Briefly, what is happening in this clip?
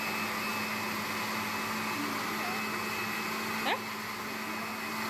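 Electric countertop blender motor running steadily while blending.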